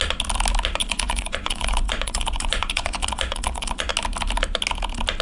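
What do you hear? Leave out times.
Fast, continuous typing on a Think 6.5 mechanical keyboard fitted with Zilents V2 silent tactile switches on 78 g springs and GMK Handarbeit+ keycaps.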